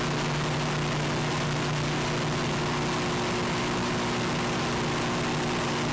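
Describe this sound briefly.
Microwave oven running with a steady hum and dense hiss, boosted loud and distorted.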